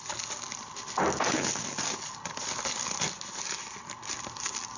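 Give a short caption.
Plastic shrink wrap being torn and peeled off a DVD box set, crinkling and crackling throughout.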